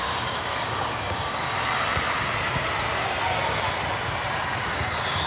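Steady din of a large hall with many indoor volleyball games under way: many voices at once, with volleyballs being struck and bouncing. One sharp, brief sound stands out about four and a half seconds in.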